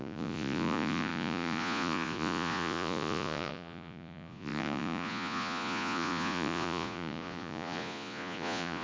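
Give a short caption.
Husqvarna four-stroke motocross bikes revving and accelerating, the engine note climbing and dropping over and over as the throttle is opened and closed through gear changes, with a couple of brief lulls.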